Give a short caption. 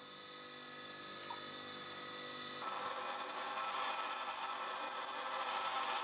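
Bench grinder wheel grinding a steel lathe tool bit, a steady high-pitched grinding whine with sparks flying.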